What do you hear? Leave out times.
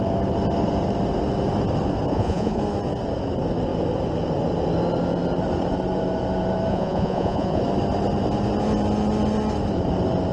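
Formula Ford 1600 racing car's four-cylinder engine heard onboard, running hard at fairly steady revs. The engine note climbs slowly and drops back several times, over heavy wind and road rush.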